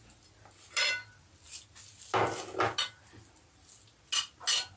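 A spoon clinking and scraping against a large ceramic serving plate as steamed vermicelli is tossed and mixed with salt and water, in short separate strokes that come quicker near the end.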